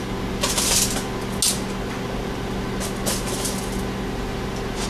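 Aluminium foil crinkling in a few short bursts as breaded eggplant slices are handled on a foil-lined tray, with one sharp tap about one and a half seconds in.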